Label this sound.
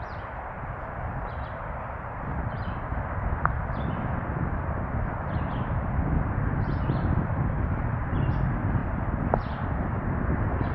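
bird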